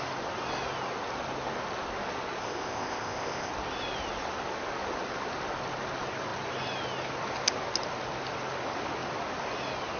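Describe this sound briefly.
The White River flowing steadily.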